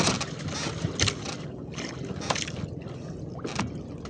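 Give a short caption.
Sea water sloshing and lapping against the hull of a small outrigger boat, with irregular knocks and splashes scattered throughout.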